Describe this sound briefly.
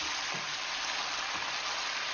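Thick braising sauce sizzling and bubbling in a wok with chicken wings, a steady hiss broken now and then by knocks of a wooden spatula against the pan as the food is tossed.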